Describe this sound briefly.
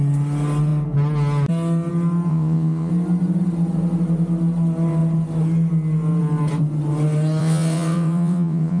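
A Lightning 4 stock car's four-cylinder engine running hard at racing speed, heard from inside the cockpit.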